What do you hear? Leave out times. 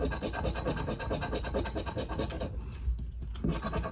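A large metal coin scraping the coating off a paper scratch-off lottery ticket in rapid back-and-forth strokes.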